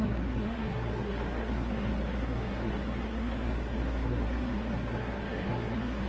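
Steady low mechanical hum with an even hiss: room noise from a running appliance.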